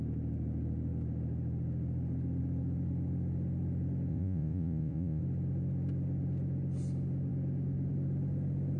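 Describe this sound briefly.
Ford Ranger pickup driving at steady road speed, heard from inside the cab as a steady low engine and road drone.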